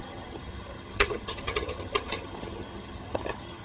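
A few faint, light clicks and taps of kitchenware at a frying pan of stir-fried vegetables, over a low steady hum.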